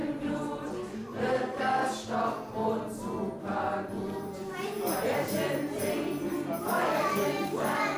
Hasenheide, Kreuzberg, Berlin - kindergarden celebration
late St.Martin celebration in a multi-cultural kindergarden in Berlin Kreuzberg.
Berlin, Germany, 30 November 2012